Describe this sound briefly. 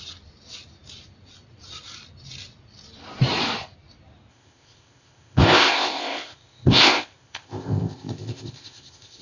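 Fingers rubbing and crushing clumps of baking soda against a stainless-steel mesh sieve, making gritty crunching scrapes.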